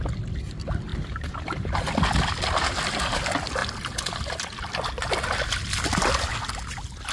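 Water splashing and trickling, with many quick small splashes, busier from about one and a half seconds in.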